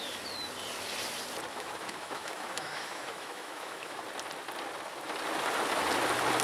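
Rain falling steadily, with scattered drops ticking; the hiss swells louder for the last couple of seconds.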